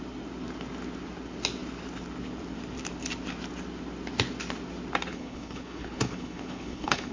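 A stack of stiff chrome-finish 1998-99 Finest trading cards being flipped through by hand: faint, irregular clicks as card edges slide and snap past each other, a few sharper than the rest in the second half. A low steady hum runs underneath.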